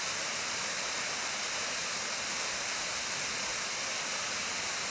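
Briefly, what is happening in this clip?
Narada Falls pouring down its rock face: a steady, unbroken rush of falling water.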